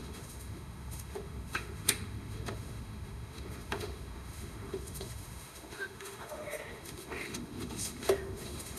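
A few light, scattered clicks and taps of small metal and plastic parts being handled as the choke and throttle linkage is fitted onto the carburetor of a Briggs & Stratton 140cc OHV engine, over a faint low background hum.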